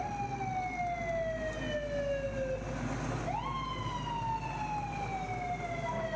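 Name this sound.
siren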